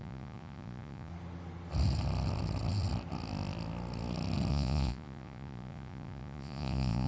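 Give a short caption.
A man sleeping on his back with his mouth open, snoring loudly.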